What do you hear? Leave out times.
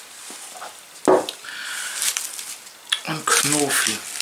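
Kitchen handling sounds while minced meat is seasoned with pepper. There is a small click.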